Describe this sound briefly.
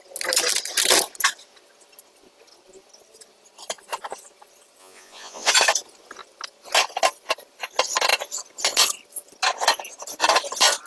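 Sharp metallic clicks, snaps and clinks from a hand pop-rivet gun and loose rivets and brackets as a handle is riveted onto a steel drum. The clicks come in irregular clusters.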